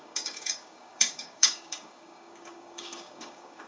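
Sharp metallic clicks and taps of the shotgun quad rail's metal parts being handled and seated around the barrel: about five distinct clicks in the first two seconds, then fainter small ticks.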